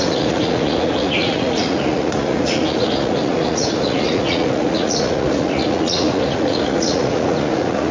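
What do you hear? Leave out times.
Small birds chirping over and over in short high calls, some run together into quick rattling trills, over a steady low hum.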